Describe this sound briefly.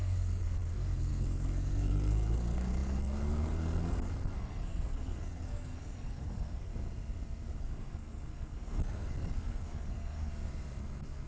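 A motor vehicle's engine running under load on a climbing road.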